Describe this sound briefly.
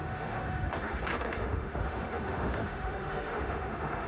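Kingsong S18 electric unicycle being ridden over pavement.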